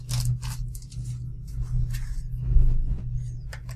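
Plastic wrapping crinkling and rustling as a smartphone battery is unwrapped and handled, then a sharp click near the end as the battery is pressed into the phone's battery bay.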